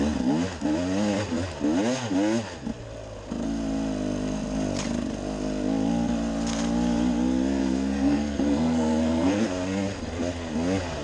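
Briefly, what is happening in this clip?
Dirt bike engine revving up and down continuously as it is ridden along a rough trail, the pitch rising and falling with each blip of the throttle.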